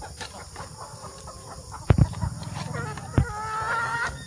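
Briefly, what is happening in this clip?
A flock of chickens clucking and calling as they feed.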